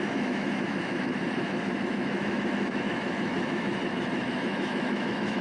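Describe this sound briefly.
Diesel engine of a standing diesel-electric multiple-unit (DEMU) train's power car idling, running steadily with no change in pitch or level.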